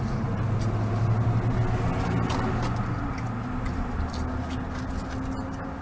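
Car engine idling, a steady low hum heard from inside the cabin, with faint crunching clicks of extra-crispy fried chicken being chewed.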